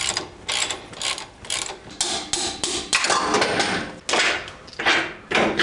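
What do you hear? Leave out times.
Socket ratchet working a suspension bolt on a Toyota 4Runner's rear lower control arm, clicking in repeated strokes with metal-on-metal clanks from the wrench and the arm.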